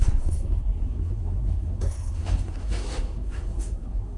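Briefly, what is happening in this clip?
Close-up eating sounds: a man chewing a chicken salami roll with small mouth clicks, and aluminium foil crinkling as he handles the wrapping.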